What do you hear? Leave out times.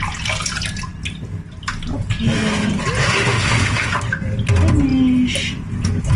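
Water splashing in a stainless steel sink as soaked dried mushrooms are rubbed and rinsed in a steel bowl, with scattered clatters of the bowl against the sink.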